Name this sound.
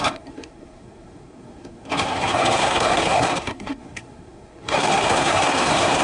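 sewing machine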